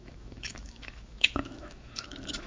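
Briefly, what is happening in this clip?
Hard candy-coated chewing gum pieces clicking and tapping against one another as fingers pick them from a pile and set them down in rows, in quick irregular clicks.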